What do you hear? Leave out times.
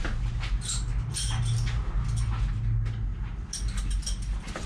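Scattered clicks and light knocks of hand tools and parts being handled, over a low steady hum.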